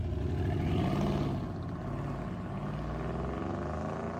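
Mercedes-AMG ML63's twin-turbo V8 accelerating as the SUV is driven off. The engine note climbs through about the first second and a half, then holds a steadier, strong pull.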